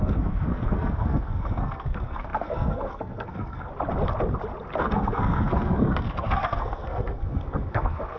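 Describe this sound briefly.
Wind buffeting the microphone over water lapping and splashing against the hull and float of a one-person outrigger canoe on open sea.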